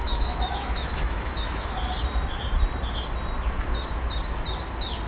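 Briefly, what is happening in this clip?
Small songbird calling.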